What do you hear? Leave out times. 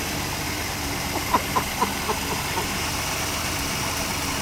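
AMC 232 straight-six in a 1966 Rambler Classic 770 idling steadily on one of its first runs as a newly installed engine.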